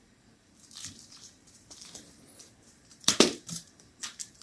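Scratchy rustling and crunchy scuffs on a fabric blanket as a cat plays with a toy mouse on a string. A few faint rustles come first, then a quick cluster of sharp scuffs a little over three seconds in.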